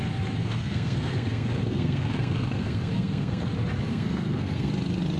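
Motorboat engine running steadily with a low hum, under a constant rushing noise.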